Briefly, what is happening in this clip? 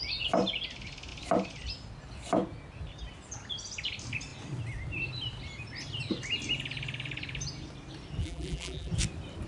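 Cleaver chopping on a thick wooden chopping board, each stroke a sharp knock on the wood.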